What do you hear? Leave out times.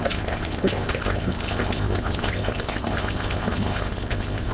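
Steady rain falling, with many separate drops ticking over an even hiss.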